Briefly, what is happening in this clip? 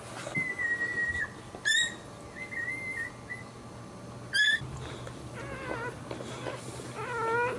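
Newborn boxer puppies squeaking and whining in high, wavering cries, with some long, thin, steady whines.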